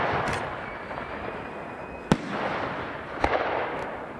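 Aerial firework shells bursting overhead. A sharp bang comes about two seconds in and another a second later, each trailing off into a long, fading rumble.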